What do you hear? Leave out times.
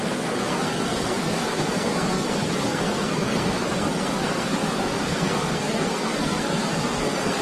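Steady rush of flowing river water.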